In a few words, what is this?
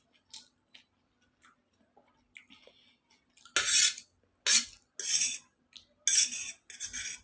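noodle slurping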